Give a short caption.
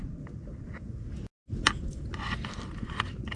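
Wood fire crackling in a camp grill over a steady low rumble, with metal chopsticks scraping and clicking against an aluminium mess tin as cooked rice is loosened.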